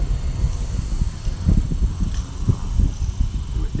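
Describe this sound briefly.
Wind buffeting an outdoor microphone.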